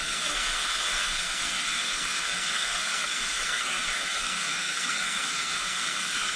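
Steady, faint outdoor background hiss with no distinct event.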